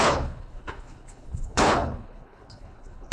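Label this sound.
gunshot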